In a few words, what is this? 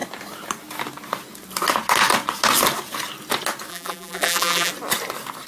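packaging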